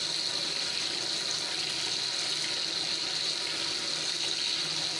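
Bathtub tap running steadily, water pouring into a filling tub from a weak, low-pressure supply.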